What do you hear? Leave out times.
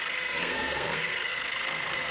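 Hammer drill boring into the concrete floor through a safe's mounting hole: a few knocks.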